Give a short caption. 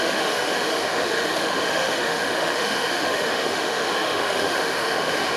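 MSR Dragonfly white-gas stove burning at full flame under a pot of water, a loud, steady rushing hiss that does not change.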